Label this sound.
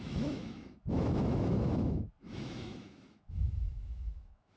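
breathing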